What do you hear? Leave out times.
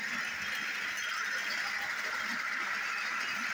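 Two motorized toy trains running on a loop of plastic track: a steady whir of small electric motors and gears with faint clicking, slowly swelling and fading as the trains come nearer and go farther away.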